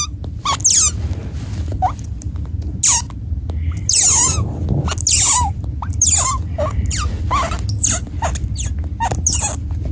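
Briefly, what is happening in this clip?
A three-day-old Asian small-clawed otter pup squeaking in its sleep.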